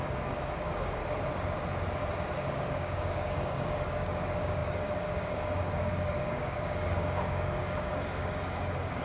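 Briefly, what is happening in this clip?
Boeing 767 jet engines running: a steady roar with a whining tone over a low rumble.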